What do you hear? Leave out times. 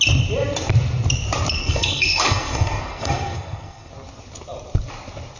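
Badminton rally.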